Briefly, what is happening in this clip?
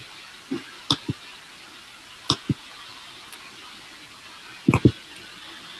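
About ten sharp clicks, spaced irregularly, over faint room hiss.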